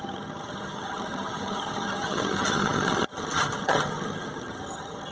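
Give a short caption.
Small clinks and taps of a spoon or spice container against a stainless steel mixing bowl as powdered spices are added.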